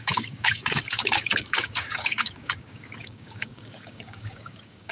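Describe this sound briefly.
Water splashing and dripping as a wooden boat is poled through floating water hyacinth. It comes in two dense bursts of crackling splashes.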